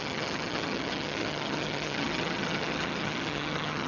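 A small engine running steadily: an unchanging drone with a low hum under it.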